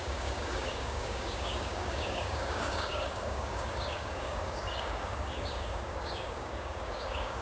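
Woodland birds chirping in short, scattered calls, several a second, over a steady low drone of distant highway traffic.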